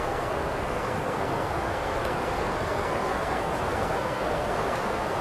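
Wind blowing steadily, an even rushing noise without gusts rising or falling.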